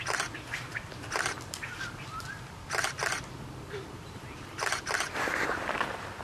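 Walking footsteps on a forest floor of fallen conifer needles and twigs. The steps come as short scuffs, mostly in pairs, every second or two.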